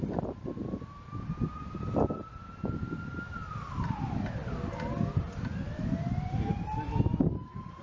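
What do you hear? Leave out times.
A siren wailing.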